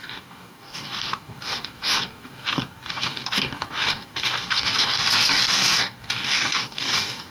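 Baking paper crinkling and rustling faintly in short scrapes as hands unroll a sheet of pastry dough and smooth it flat, with one longer continuous rustle about five seconds in.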